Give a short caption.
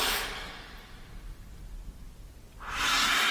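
Two long swells of breathy, unpitched air noise.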